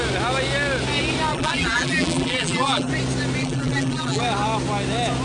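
Steady drone of a light aircraft's piston engine heard from inside the cabin during the climb, with people's voices over it.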